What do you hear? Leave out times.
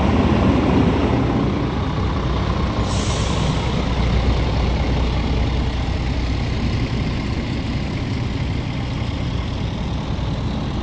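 Scania R450's 13-litre inline-six Euro 6 diesel idling steadily.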